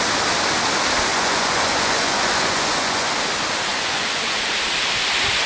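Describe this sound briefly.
Tall waterfall pouring down a rock face onto boulders.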